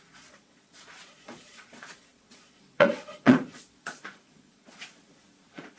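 Scattered knocks and clunks of things being handled and set down, with two loud knocks about three seconds in, half a second apart. The router is not running.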